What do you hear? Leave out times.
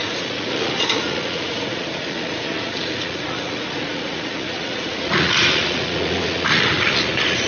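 Semi-automatic maxi-roll tissue cutting machine running with a steady hum.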